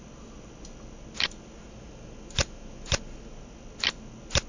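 Five sharp, separate clicks of a computer mouse at an irregular pace, over a faint steady high whine.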